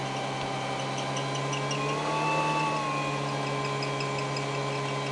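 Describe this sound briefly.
Datsun Stanza's engine held at steady revs in a stationary burnout, rear tyres spinning in clouds of smoke.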